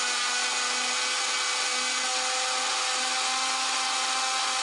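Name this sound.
mixer grinder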